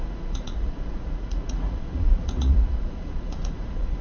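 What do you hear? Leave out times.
Computer mouse button clicks.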